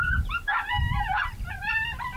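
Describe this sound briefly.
Coyotes yipping and howling: a chorus of short, wavering high yips mixed with a few longer held howls.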